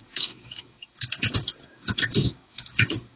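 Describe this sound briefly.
Computer keyboard typing: runs of quick key clicks with short pauses between them, as a short phrase is typed out.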